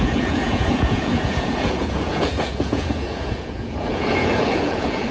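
Train running along the track, heard from on board: a steady rumble with wheels clacking over rail joints. It swells for a moment about four seconds in.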